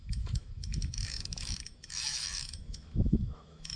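Spinning reel's drag buzzing in three bursts as a big carp pulls line off, with a heavy low thump a little after three seconds.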